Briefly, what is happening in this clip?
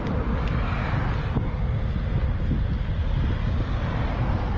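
Wind rushing over the microphone during a bike ride on a road, mixed with road and traffic noise.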